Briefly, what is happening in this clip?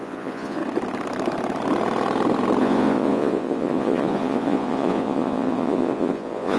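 Harley-Davidson motorcycle engine running steadily at cruising speed, heard together with dense wind and road noise.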